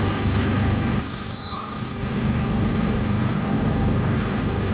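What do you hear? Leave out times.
Loaded coal hopper cars rolling past on jointed track, their steel wheels squealing in thin, steady whines over the rumble of the wheels on the rail.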